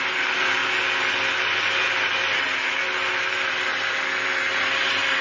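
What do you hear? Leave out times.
Blend Xtract jug blender running steadily as it blends a fruit-and-milk smoothie.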